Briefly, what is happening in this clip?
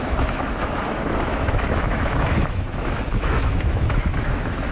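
Wind buffeting a GoPro's microphone as a downhill mountain bike rolls fast over a rocky dirt trail, a steady rumbling rush. Tyres on loose stones and the bike rattling over the rough ground add many short clicks and knocks.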